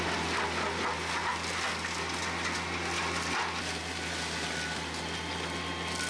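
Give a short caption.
TYM T474 tractor's diesel engine running steadily at working revs, with a noisy mechanical rush over it from the PTO-driven forestry mulcher.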